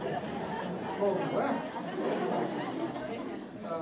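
Several people talking over one another: indistinct chatter in a room full of people.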